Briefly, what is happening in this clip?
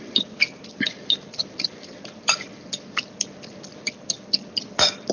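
Fork tapping and scraping against a glass mixing bowl while flaking cooked salmon: a run of faint light clicks.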